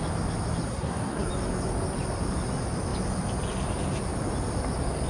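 Steady high-pitched insect trill, unbroken, over a low, even rumble of outdoor ambience, with scattered faint ticks.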